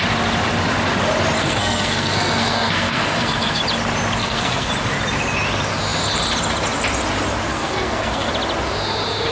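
SA136 diesel railbus pulling away into the distance: a faint, steady engine drone that slowly fades, with a few sharp clicks from the wheels on the track. Birds chirp faintly several times.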